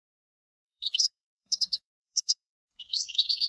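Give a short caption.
European goldfinch singing: fast, high twittering phrases with rapid trilled runs, in several bursts separated by brief silences.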